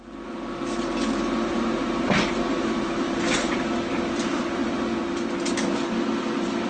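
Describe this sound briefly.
TIG welding arc on steel tube.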